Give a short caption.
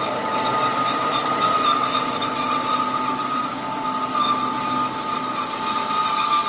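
Bomar Individual 510.330 GA automatic horizontal metal-cutting bandsaw running, a steady machine hum carrying two high steady tones over a hiss.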